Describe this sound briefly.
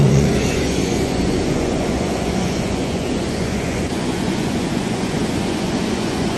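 The Beas River running full and fast: a steady, loud rush of white water.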